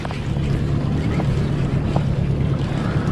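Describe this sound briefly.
Outboard motor running steadily at slow trolling speed, a low even hum under water and wind noise.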